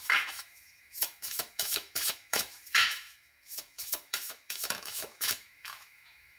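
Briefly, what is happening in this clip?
A deck of tarot cards being shuffled by hand: an uneven run of short card slaps and flicks.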